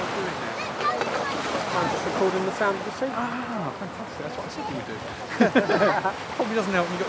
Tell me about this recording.
what you doing? recording the seashore